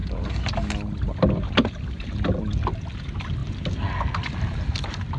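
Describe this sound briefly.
A steady low rumble.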